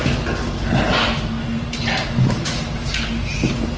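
Slow footsteps on a hard corridor floor, three soft steps about a second and a half apart with some scuffing, over a low steady hum.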